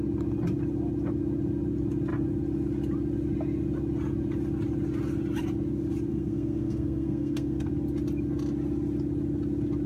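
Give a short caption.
Steady machine hum with one strong low tone, heard from inside a Saab 340B+ cabin while the near propeller stands still.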